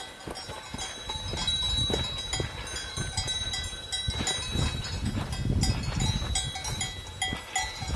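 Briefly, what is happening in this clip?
Bells on grazing livestock clanking and ringing continuously, with regular footfalls on the trail.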